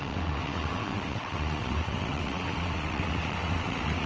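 Coupled NI Railways CAF Class 3000 diesel multiple units departing, their diesel engines giving a steady low rumble, with wind buffeting the phone's microphone.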